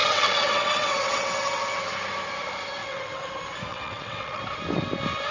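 Radio-controlled racing boats running at speed across the water, their motors giving a steady high whine. A brief low thump comes about four and a half seconds in.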